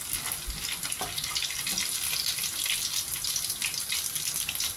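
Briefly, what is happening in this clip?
Masoor dal kababs shallow-frying in hot oil in a nonstick pan: a steady crackling sizzle, with a few sharper clicks and scrapes of a spatula against the pan as kababs are lifted out.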